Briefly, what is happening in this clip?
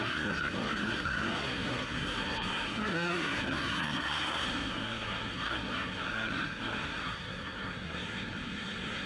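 Dirt bike engine running under load through deep mud, heard from on the bike.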